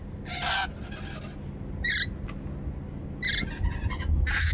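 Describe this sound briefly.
Rainbow lorikeets screeching.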